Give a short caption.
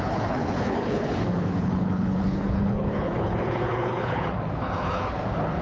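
Heavy trucks driving past close by, including a Scania R520 V8.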